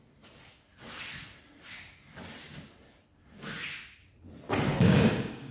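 Bare feet shuffling and judogi cloth rustling on the tatami as the judoka grip and turn in. About five seconds in comes a single heavy thud as both bodies hit the mat in a sacrifice throw.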